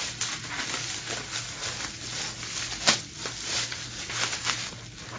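Plastic bubble wrap rustling and crinkling as a laptop is slid out of it by hand, with one sharp click near the middle.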